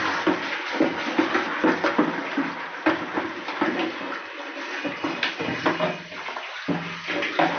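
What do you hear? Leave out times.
Handheld shower sprayer spraying water into an emptied plastic toilet cistern as it is scrubbed by hand, a steady hiss and splash of spray on plastic.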